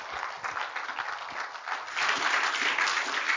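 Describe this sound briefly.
A congregation applauding: many hands clapping together.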